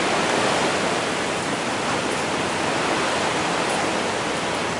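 Steady rush of running water poured over a steel letterbox to simulate rain, draining out and spattering onto concrete.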